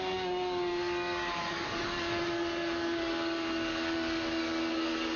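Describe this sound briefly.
2007 Yamaha YZF-R6 inline-four engine at high revs around a race circuit. Its pitch climbs and falls repeatedly, with sudden steps at gear changes and a run of short dips while slowing late on.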